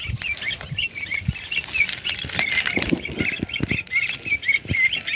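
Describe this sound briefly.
A quail caught in a wire net flapping its wings and struggling, in several sudden rustling bursts.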